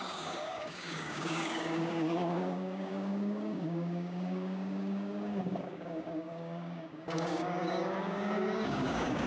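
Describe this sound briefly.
Rally cars, among them a Mitsubishi Lancer Evolution and a Ford Fiesta rally car, driving hard on a stage, one after another. Their engines rev up through the gears in repeated rising sweeps. The sound jumps abruptly from one car to the next a few times.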